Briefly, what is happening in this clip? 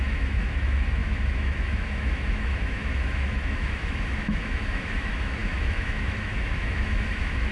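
Steady low rumble and wash of the Royal Caribbean cruise ship Serenade of the Seas underway, heard from an aft balcony: engine and propeller drone with the hiss of the wake. A few brief knocks or rattles come through it.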